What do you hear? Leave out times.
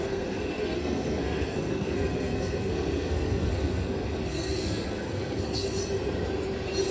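Freight train cars rolling past close by with a steady rumble of wheels on rail.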